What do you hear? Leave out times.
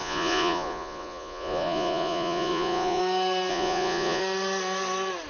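Small motor and propeller of a radio-controlled airboat running continuously, its pitch rising and falling several times as the throttle is opened and eased off.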